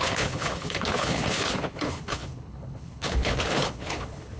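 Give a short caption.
Brown kraft packing paper crinkling and rustling as it is pulled off a framed painting and lifted out of a cardboard box.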